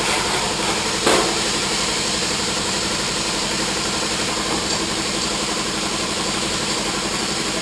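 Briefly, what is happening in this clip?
A steady, pulsing mechanical drone, like an engine idling.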